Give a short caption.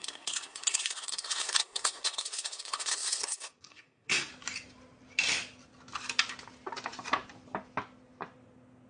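An empty aluminium beer can being cut open: a knife blade pierces and scrapes the thin can wall in a few short bursts.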